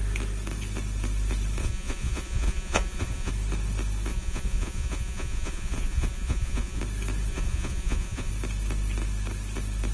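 Spirit box radio sweeping the AM band in reverse: a steady hiss of static over a low hum, chopped into rapid even flickers as it skips from station to station, with one short click about two and a half seconds in.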